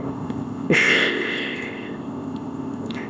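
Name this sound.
sniff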